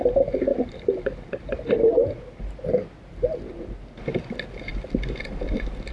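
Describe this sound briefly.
Muffled water gurgling and sloshing heard underwater, surging unevenly, with scattered knocks and clicks.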